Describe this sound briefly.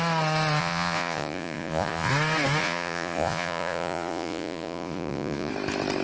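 Stihl MS 382 two-stroke chainsaw cutting through felled logs.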